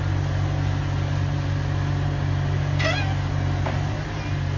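Small excavator's engine running steadily at a constant pitch as its arm and bucket work in the grave. A brief higher-pitched sound cuts in about three seconds in.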